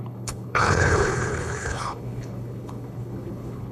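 A shot glass knocks down onto a wooden table, then about a second in a man lets out a loud, rasping breath after downing a shot of soju, lasting about a second and fading away.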